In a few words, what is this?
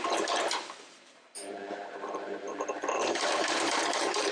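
sewing machine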